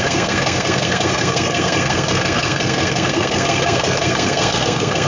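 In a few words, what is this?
car engine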